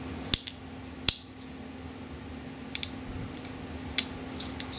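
Sharp clicks of 3D-printed plastic parts as a tea-light cap is pressed and worked onto its base over a paper-clip contact: two clear clicks about half a second and just over a second in, then a few fainter ticks.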